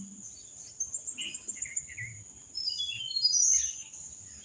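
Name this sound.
birds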